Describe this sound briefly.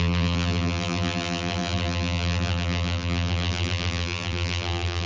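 Diesel freight locomotive's engine running steadily at low throttle with a deep, fast-pulsing hum as the trailing unit rolls slowly past close by.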